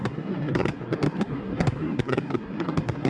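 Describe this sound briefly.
Aerial fireworks display: a rapid, unbroken barrage of shell bursts and crackling over a continuous rumble.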